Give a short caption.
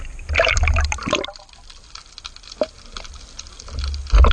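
Water heard from a submerged camera: a constant crackle of tiny clicks, broken by several loud, low rushes of churning water and bubbles.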